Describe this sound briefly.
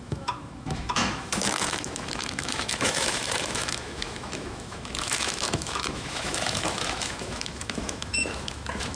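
Cardboard packages and a plastic bag being handled at a post office self-service kiosk.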